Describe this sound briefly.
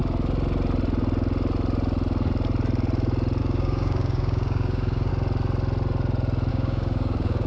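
KTM four-stroke single-cylinder dirt bike engine running while being ridden.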